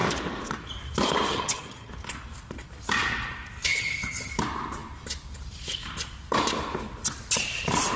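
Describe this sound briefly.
Tennis rally on an indoor hard court.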